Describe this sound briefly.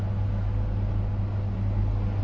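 V63 'Gigant' electric locomotive under way with its train: a steady deep electric hum over continuous running noise of wheels on track.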